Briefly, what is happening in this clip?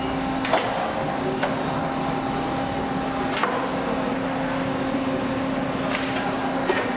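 Steady hum of the Pines AD 35 CNC tube bender's hydraulic power unit running.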